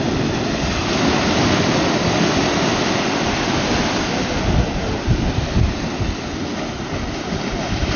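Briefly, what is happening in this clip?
Small sea waves breaking and washing up on a sandy beach, a steady rush of surf.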